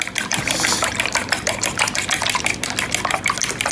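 A metal fork beating eggs and milk in a bowl: quick, repeated clicks as the tines strike the bowl, with the liquid sloshing.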